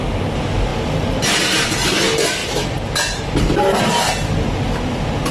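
Stainless steel kitchen pan and mesh strainer clinking and scraping as they are handled, in a few clattering bursts between about one and a half and four and a half seconds in, over a steady low background hum.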